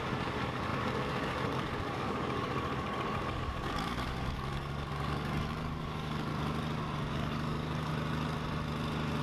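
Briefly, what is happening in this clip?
Cummins diesel engine in a classic Ford two-wheel-drive pulling truck idling steadily as the truck creeps along.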